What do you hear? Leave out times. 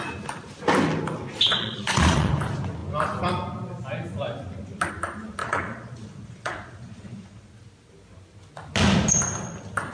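Table tennis ball clicking back and forth between bats and table in rallies, each hit a sharp, short tock in a reverberant hall.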